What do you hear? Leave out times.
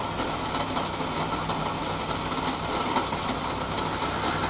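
BMW race car's engine, heard from inside the stripped cabin.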